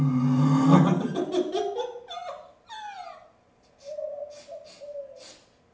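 Voice-like, animal-like calls from a theatre performance: a low wavering tone, then several falling whistle-like glides, then scattered sharp clicks in the second half.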